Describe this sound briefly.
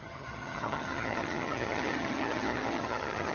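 Sanyo Electric Railway electric commuter train approaching and passing close by, its wheels running over the rails.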